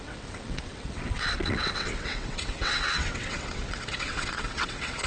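Wind rumbling on the microphone, with irregular crunching and scraping of boots in snow that gets louder from about one and a half seconds in as the climber comes up to the camera.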